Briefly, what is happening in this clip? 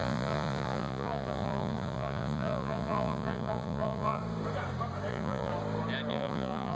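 Dodge Dart rallycross car's engine running at low revs as the car pulls slowly out of the pits. Its note dips and comes back up several times. Crowd chatter carries over it.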